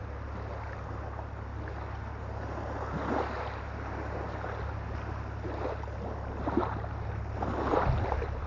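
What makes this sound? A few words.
wading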